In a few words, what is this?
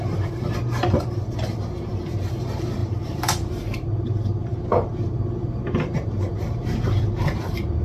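dishes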